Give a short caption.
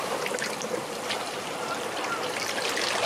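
Small waves lapping and trickling among the rocks and pebbles at the water's edge: a steady wash full of small splashes and ticks.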